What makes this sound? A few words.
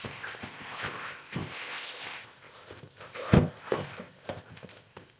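packaging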